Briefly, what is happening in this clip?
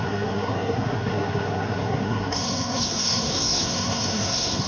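Banana pancake batter sizzling in a hot frying pan.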